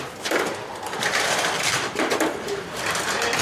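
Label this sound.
walking frame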